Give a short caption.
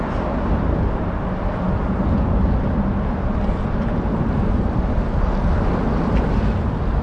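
Street noise of a city walk: steady road traffic rumble.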